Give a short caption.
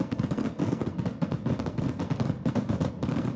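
Fireworks barrage.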